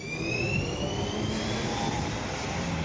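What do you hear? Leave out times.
Electric low-floor PESA Swing trams at a stop.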